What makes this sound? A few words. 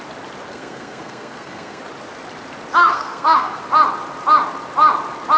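crow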